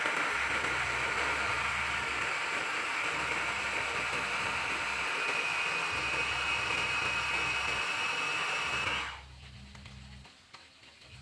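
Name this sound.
food chopper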